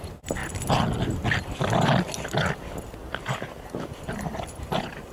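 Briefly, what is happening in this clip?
Two Bichon Frise dogs play-fighting in the snow close to the microphone: irregular short bursts of dog growling and scuffling.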